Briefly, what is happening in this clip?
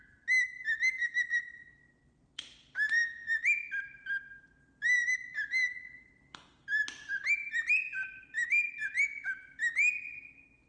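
Cockatiel whistling in phrases of short, quickly rising and falling chirpy notes.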